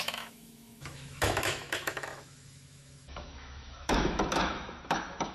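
A small ball clattering through a LEGO-brick marble maze, rattling and knocking against the plastic bricks as it drops and rolls. The clicks come in four quick clusters.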